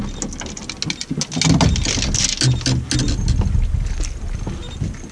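Dense, irregular clicking and rustling with a low rumble that gets louder about one and a half seconds in: gear and boat handling noise as an angler on a small boat sets the hook and fights a fish.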